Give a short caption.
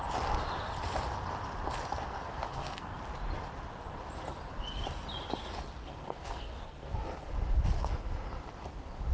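Footsteps crunching and scuffing through dry leaf litter and brush.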